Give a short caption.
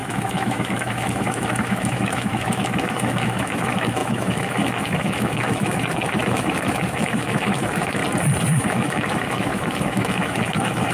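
Tilapia and vegetables in coconut-milk vinegar broth simmering in a wok.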